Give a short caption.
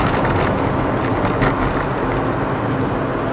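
A car driving on a city street, heard from inside the cabin.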